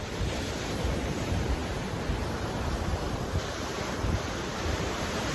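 Ocean surf breaking and washing up a sandy beach, a steady rush of waves, with wind buffeting the microphone.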